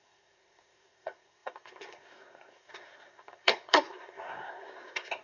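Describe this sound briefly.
Click-type torque wrench tightening the ring-gear bolts on a Ford 8.8 differential carrier set to 97 ft-lb, giving sharp metallic clicks as each bolt reaches torque.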